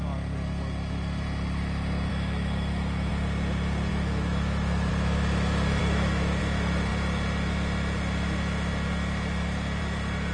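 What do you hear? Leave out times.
Generac Power Surge 7550 EXL portable generator's engine running steadily at constant speed after a remote-switch start.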